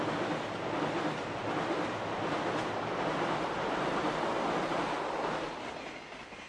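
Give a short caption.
Electric-locomotive-hauled JR Freight container train crossing a steel girder railway bridge.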